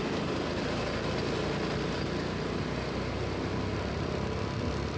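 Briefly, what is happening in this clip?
Steady ride noise from a motor scooter moving along a city street: its engine running, with wind and road noise and passing traffic around it.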